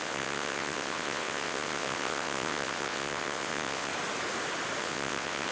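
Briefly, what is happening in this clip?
A tall waterfall: the steady, unbroken rush of a large volume of falling water.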